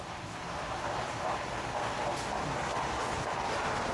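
Irregular scuffing, scraping and light knocks from someone working at a garage window and clambering through it, growing louder.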